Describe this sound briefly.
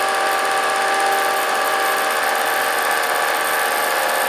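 Vintage film projector running: a steady motor whir with several constant whining tones over a hiss, even throughout.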